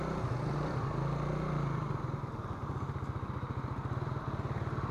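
Motorcycle engine running at low revs with an even, fast pulse as the bike moves off from a standstill and rolls slowly along.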